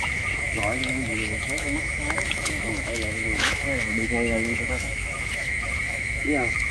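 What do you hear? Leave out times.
Night chorus of frogs and insects in a flooded rice field: a steady high-pitched trill.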